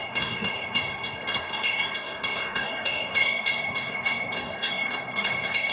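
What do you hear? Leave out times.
Railroad crossing warning bell ringing with rapid, even strikes while the crossing signals are active.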